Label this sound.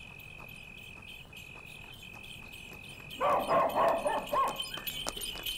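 cricket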